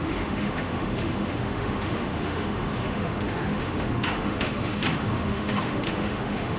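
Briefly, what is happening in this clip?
Fingers mixing rice with curry on a steel plate: wet squishing with scattered short clicks of fingertips and food against the metal.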